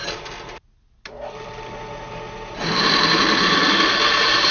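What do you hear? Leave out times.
Benchtop drill press running, its bit cutting into quarter-inch mild steel plate.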